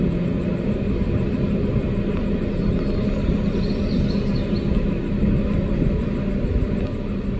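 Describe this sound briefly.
Steady low rumble with a faint hum underneath.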